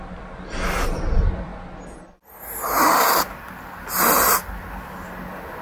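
Young feral kitten hissing three times at a gloved hand stroking it: short, breathy hisses, the second the loudest. A frightened kitten's defensive warning.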